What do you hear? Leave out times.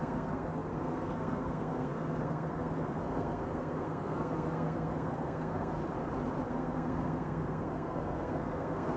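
Steady cabin roar of an Airbus A321-231's IAE V2500 turbofan engines and airflow, heard from a window seat beside the engine in flight, with a low hum running under it that wavers slightly.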